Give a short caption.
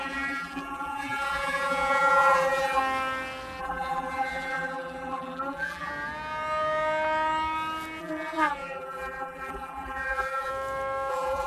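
Motor and propeller of a Depron foam RC F-22 Raptor model whining in flight.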